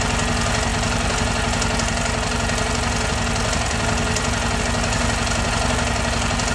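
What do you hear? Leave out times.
Yamaha Ténéré motorcycle engine running steadily at idle with a strange noise from inside the engine that the owner is trying to track down.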